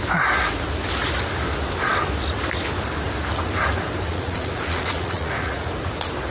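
Steady high-pitched insect drone from the surrounding brush, with soft footsteps on a grassy dirt path every second or two and a low rumble underneath.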